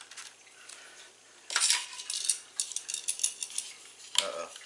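Plastic slot-car track and power-pack parts being handled: a sharp clatter a little under two seconds in, light clicks after it, and another short clatter about four and a half seconds in.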